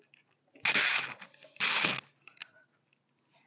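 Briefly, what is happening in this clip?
Handling noise as a floor-standing tower speaker is tilted and turned round by hand: a few light knocks.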